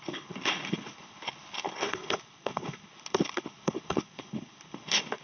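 A scattering of sharp, irregular clicks and knocks with faint rustling between them, then the sound cuts off abruptly near the end.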